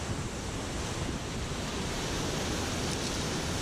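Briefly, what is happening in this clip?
Rough surf surging and breaking over the concrete blocks of a breakwater, with wind buffeting the microphone.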